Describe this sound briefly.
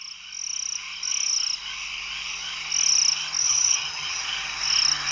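Chorus of frogs and insects fading in, with steady chirping and regularly repeated croaking calls.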